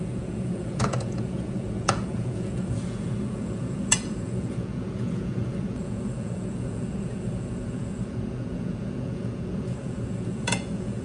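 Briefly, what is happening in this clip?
A table knife spreading ketchup on toast, with a handful of sharp clinks as the blade knocks against the ceramic plate and pot, over a steady low hum.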